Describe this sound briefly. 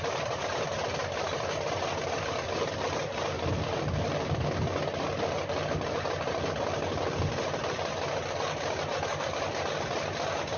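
Supercharged V8 of a Willys gasser drag car idling steadily.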